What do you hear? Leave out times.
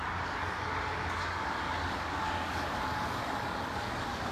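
Highway traffic.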